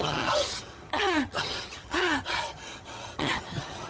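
People gasping for breath and coughing: several short, separate gasps, some breathy and some voiced with a falling pitch, about a second apart.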